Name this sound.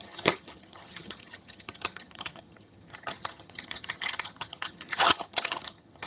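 card pack wrapper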